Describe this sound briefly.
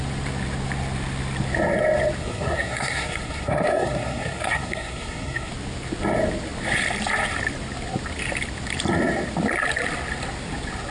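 Muffled sound of a camera held just under the sea surface.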